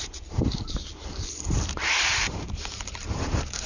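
Filleting knife cutting through a hanging kingfish, skin and flesh tearing and rasping as the blade works along the body, with a dull knock about half a second in and a longer scraping cut around two seconds in.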